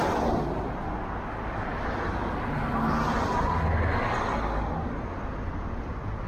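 Road noise of a car driving in city traffic: a steady low rumble and tyre hiss, with a louder rush of passing traffic at the start and another about halfway through.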